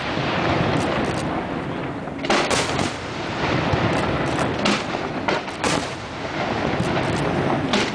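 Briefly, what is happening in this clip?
Fireworks display: aerial shells bursting in sharp bangs at irregular intervals, often two or three in quick succession, over a continuous dense rumble of firework noise.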